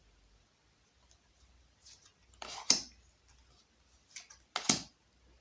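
Fortune-telling cards being dealt onto a wooden table: a few short clicks and light slaps of card on wood with brief rustling, the loudest about two and a half and four and a half seconds in.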